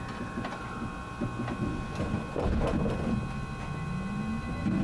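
JR West 223 series electric train's motor car standing, with a steady hum of onboard equipment and faint clicks. A loud clunk comes about two and a half seconds in. Then the VVVF inverter whine starts and rises in pitch as the train begins to pull away.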